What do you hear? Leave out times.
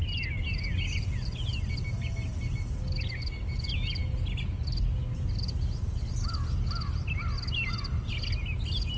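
Crickets chirping in a steady, regular pulse, with many short bird chirps and calls over it and a low rumble underneath.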